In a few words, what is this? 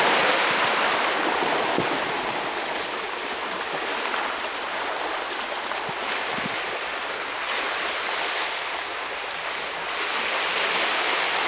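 waves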